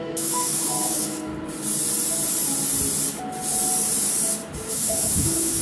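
Airbrush spraying gray surfacer primer in a run of bursts: the hiss starts about half a second in and breaks off briefly four times.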